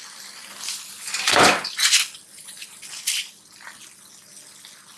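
Deep-fried apple fritters tipped from a wire spider strainer onto a paper-towel-lined plate. There is a soft thud with paper rustle about one and a half seconds in, then a few lighter taps and rustles.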